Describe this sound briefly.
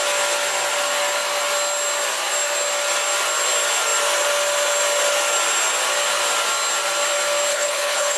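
Bissell CrossWave wet-dry vacuum running steadily while it cleans wet tile: an even motor noise with a steady hum and a high whine that hold unchanged.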